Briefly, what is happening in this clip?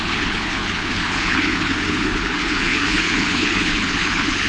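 Ocean surf washing over a rocky shore: a steady rushing hiss that swells and eases slowly.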